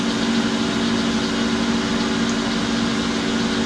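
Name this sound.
lathe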